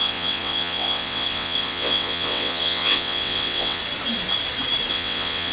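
Night insects chirring: a faint, steady, high-pitched trill, with one sharp click about two and a half seconds in.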